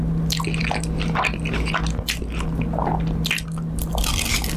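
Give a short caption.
Close-miked chewing of a bitten breaded Korean hotdog with sausage and cheese inside.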